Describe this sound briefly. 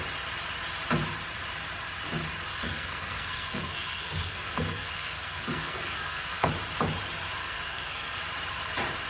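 Vegetables sizzling in a metal frying pan over a high gas flame as their water cooks off, stirred with a wooden spatula that knocks and scrapes against the pan at irregular intervals.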